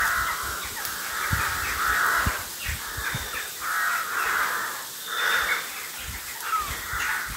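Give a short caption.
A flock of crows cawing faintly, many calls overlapping, as they gather to roost at dusk.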